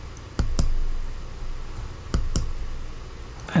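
Computer mouse clicks: two pairs of quick, sharp clicks about a second and a half apart.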